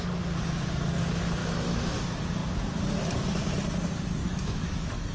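Road traffic running past: a steady wash of vehicle noise with a low engine hum that shifts slightly in pitch about halfway through as vehicles go by.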